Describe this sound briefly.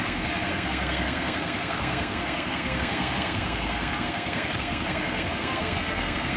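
Shallow-pump diesel engine running steadily under load, driving a mustard oil screw expeller. It is loud and unbroken.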